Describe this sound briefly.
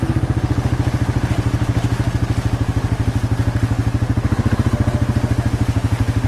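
A small vehicle engine running at a steady speed.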